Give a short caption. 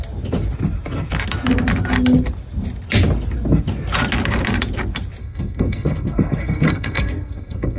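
Pliers gripping and turning the knurled metal strain-relief nut on a Cat8 RJ45 plug to tighten it onto the cable: faint scattered clicks and scraping of metal on metal.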